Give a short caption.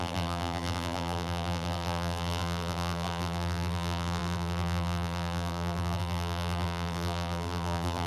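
Drag racing car's engine idling steadily with a deep, even note while the car waits to run.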